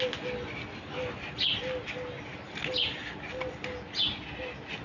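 Birds singing: short, falling chirps from small birds about once a second, over a dove cooing in a run of short, low notes.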